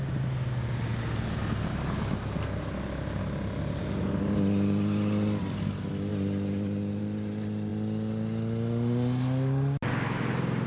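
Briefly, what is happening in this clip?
Several motorcycle passes cut one after another, each engine revving through a tight bend. The pitch rises and falls with the throttle and gear changes, and each pass ends in an abrupt cut to the next.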